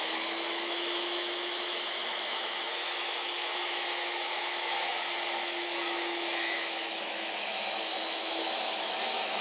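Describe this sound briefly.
Bosch circular saw running and crosscutting the ends of red cedar boards.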